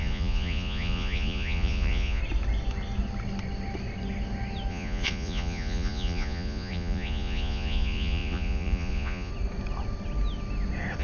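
Small songbirds chirping, many quick downward-sliding notes, over a low rumble; a single sharp click about five seconds in.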